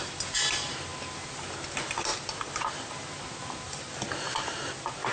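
Scattered light clicks and taps of a radiator brace plate being worked into place between a motorcycle's radiator and frame, with a brief scrape near the start.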